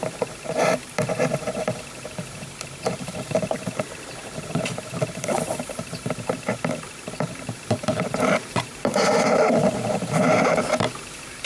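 Metal tweezers tapping and scraping inside a plastic terrarium and through its soil substrate, in irregular clicks and scrapes, with two longer, louder scrapes about nine and a half and ten and a half seconds in.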